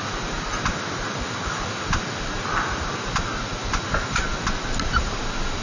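Computer mouse clicking at irregular intervals, a single sharp click every half second or so with some longer gaps, and a louder click near the end, over a steady faint hiss.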